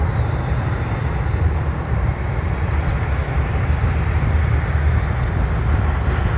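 Jet engines of a distant Ryanair Boeing 737 on the runway: a steady, low rumble.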